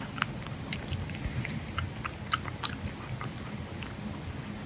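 A cat chewing and lapping rice and green curry off a wooden floor: faint, irregular wet clicks and smacks, several a second at first, then sparser.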